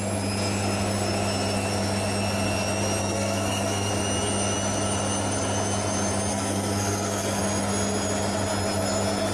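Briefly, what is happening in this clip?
Hoover Nextra front-loading washing machine running between the wash and the first rinse: a steady low pump hum with a thin motor whine slowly rising in pitch.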